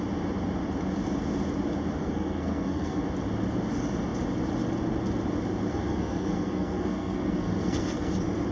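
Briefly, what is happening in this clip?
Steady road and engine noise inside a moving SUV's cabin: a continuous drone with tyre rumble.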